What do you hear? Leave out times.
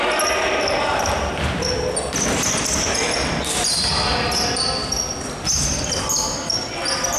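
Sounds of a basketball game in a large, echoing sports hall: a basketball bouncing on the wooden court, with players' voices calling out throughout.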